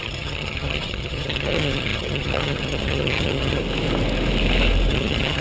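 Wheels rolling over a gravel path, a steady crunching rumble with scattered small clicks and wind on the microphone. A Volvo sedan passes on the street alongside, the sound swelling to its loudest about four and a half seconds in and fading again.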